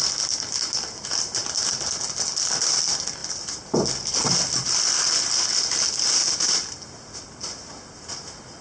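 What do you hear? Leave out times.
Clear plastic bag crinkling and rustling as a lathe quick-change tool holder is unwrapped.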